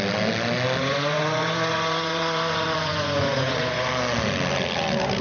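Stock compact demolition-derby car's engine revving hard, its pitch rising for about two seconds and then falling back. Other derby engines run steadily at a lower pitch underneath.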